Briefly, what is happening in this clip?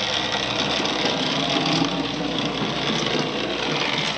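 Small battery-powered electric drive motors of Faller Car System model buses whirring steadily as the models drive, with one or two faint clicks.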